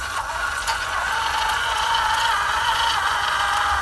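Electric motor and gear drive of an RC scale crawler truck whining steadily as it creeps along a log. The pitch wavers slightly with the throttle, and the sound grows gradually louder.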